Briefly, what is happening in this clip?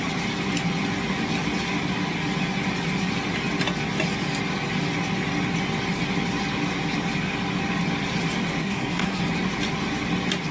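Steady mechanical hum with several steady tones, like a small motor running.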